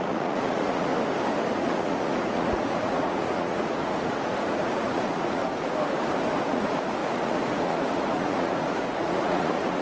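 Whitewater river rapids rushing, a steady, even wash of water noise.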